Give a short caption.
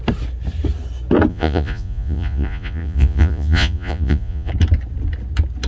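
Irregular small clicks and taps of plastic parts and a screw being handled and fitted into an RV toilet's flush-valve and pedal assembly, over a steady low hum.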